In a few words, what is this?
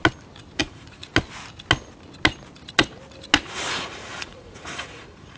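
axe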